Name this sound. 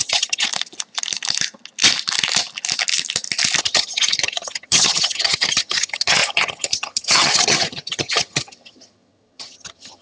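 card pack wrapper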